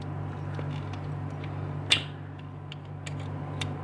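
Small plastic clicks and creaks as a 1/76 Turbo Racing RC car chassis is pressed into a slightly too narrow plastic toy body shell, with one sharp plastic snap about one and a half seconds in. A steady low hum runs underneath.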